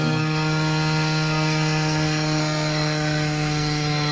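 Suzuki Max 100 R's two-stroke single-cylinder engine idling with an even, unchanging note while its carburettor mixture is tuned, with the idle screw loosened.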